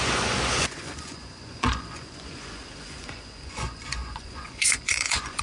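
An aluminium Tsingtao beer can being opened: a single knock about one and a half seconds in, then, about four and a half seconds in, the loud sharp crack and short hiss of the pull tab breaking the seal.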